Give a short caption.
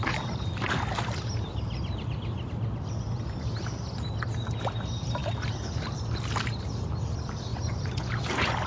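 Water splashing and sloshing in a shallow plastic kiddie pool in irregular bursts as a puppy paws and stamps in it, over a steady trickle of water from a garden hose running into the pool.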